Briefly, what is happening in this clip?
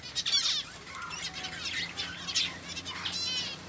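Zebra finches in an aviary calling: many short, repeated chirps from several birds, overlapping one another, over a steady low hum.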